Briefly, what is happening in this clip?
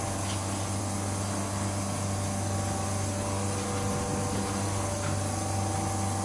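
Ben Nevis egg grader running: a steady machine hum under a loud, even hiss, with a few faint clicks.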